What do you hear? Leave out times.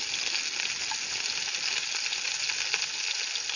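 Minced-meat meatballs sizzling in a cast iron pan over a small wood fire.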